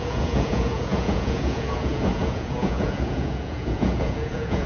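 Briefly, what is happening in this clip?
The Sunrise Express, a 285 series electric sleeper train, running into the platform close by: a steady rumble of wheels on rail, with repeated clacks as the wheels pass over rail joints.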